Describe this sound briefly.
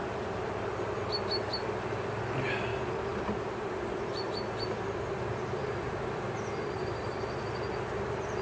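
Honeybee colony buzzing steadily as a steady hum from the open hive while its frames are being worked.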